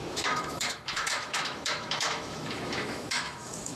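Nuts and bolts being snugged down with a wrench while the workbench rail is held square, giving irregular sharp metallic clicks and clanks.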